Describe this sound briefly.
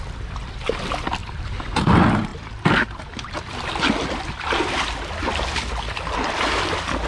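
Shallow creek water splashing and sloshing as someone wades and scoops for fish by hand.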